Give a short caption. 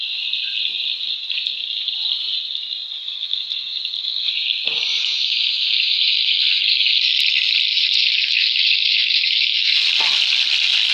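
Fish pieces frying in hot oil in a metal kadai, a steady sizzle throughout.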